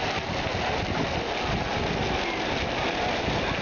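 Steady outdoor ambience of a busy swimming pool: a wash of far-off bathers' voices under an even noise, with wind rumbling on the microphone.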